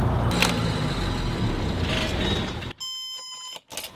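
Lehman marine diesel engine idling, with wind on the microphone. About three seconds in it gives way to the engine panel's steady, high-pitched alarm buzzer, sounding for under a second as the engine is shut down.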